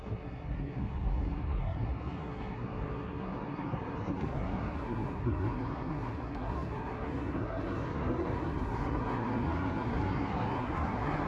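Steady road traffic noise with a low rumble, growing a little louder in the last few seconds.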